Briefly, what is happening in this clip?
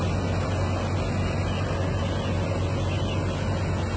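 Sonalika tractor-powered mini combine harvester running steadily under load while harvesting: a loud, constant engine drone with dense machinery noise over it.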